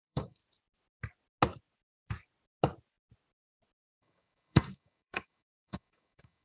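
Computer mouse clicking about ten times at irregular intervals, as anchor points are placed with the pen tool in a drawing program.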